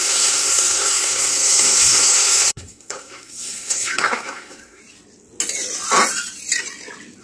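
Water poured into a wok of hot fried spice paste, sizzling steadily for about three seconds before cutting off suddenly. Then a metal ladle stirs the curry, scraping and clinking against the wok a few times.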